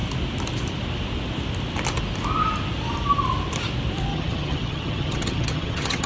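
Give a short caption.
Scattered crinkling and crackling clicks of a candy packet wrapper being picked, bitten and pulled at as someone tries to tear it open, with a few short high chirps in the background.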